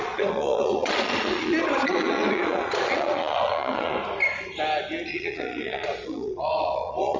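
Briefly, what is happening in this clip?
People talking in a large, echoing sports hall, with a few sharp knocks.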